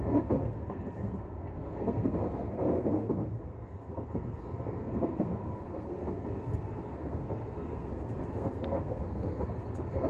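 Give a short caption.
Tobu Skytree Line commuter train running at speed, heard from inside the carriage.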